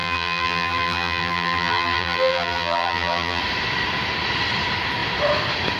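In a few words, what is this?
freight train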